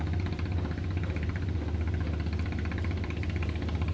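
Boat engine running steadily, a deep hum with a fast, even throb.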